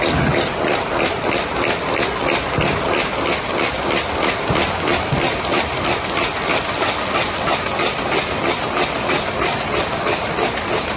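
Print finishing line with an MBO FC 23 UV flood coater running, sheets feeding through: a steady machine hiss and hum with a regular clack about three times a second.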